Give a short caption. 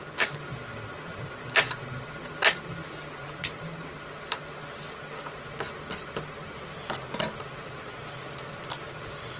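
A chef's knife slicing a cabbage into thin shreds on a wooden cutting board.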